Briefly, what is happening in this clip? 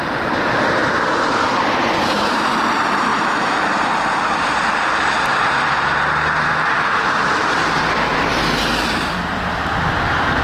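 Heavy vehicles driving by with engine and tyre noise, swelling and easing several times as they pass.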